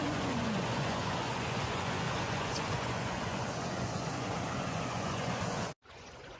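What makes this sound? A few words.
waterfall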